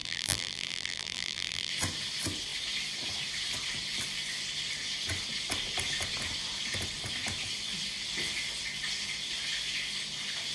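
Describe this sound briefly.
Kitchen knife chopping spring onions on a plastic cutting board: sharp knocks at irregular intervals over a steady hiss.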